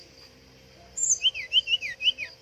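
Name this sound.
flycatcher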